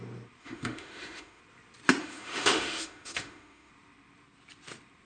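Clacks and light rattles of a toaster oven and its foil-lined baking tray being handled as the tray of cookies is taken out, the sharpest knock about two seconds in.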